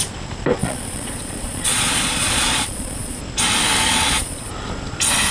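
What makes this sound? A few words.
aerosol spray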